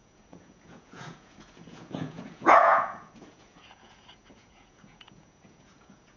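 Small dogs at play: one loud, short bark about two and a half seconds in, with fainter dog noises shortly before it.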